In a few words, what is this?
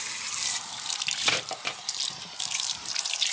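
sink tap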